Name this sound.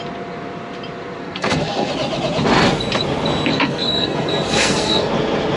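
truck engine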